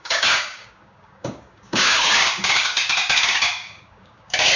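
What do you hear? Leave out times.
Packing tape being pulled off its roll in about five loud strips.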